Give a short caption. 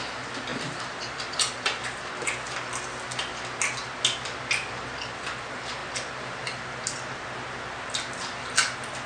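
Close-up eating sounds of crispy fried croaker being picked apart by hand and chewed: scattered sharp crunches and mouth clicks.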